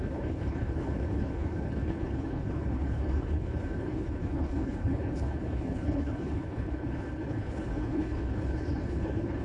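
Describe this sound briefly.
City tram running along its rails, heard from inside the car.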